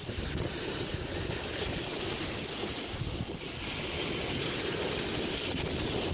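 Sea surf breaking and washing over a rocky shore, with wind buffeting the microphone. The wash of the waves grows louder about halfway through.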